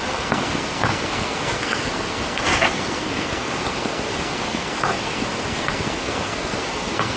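A basketball bouncing on asphalt now and then: short, sharp knocks at irregular times, the loudest about a second and a second in, over a steady hiss.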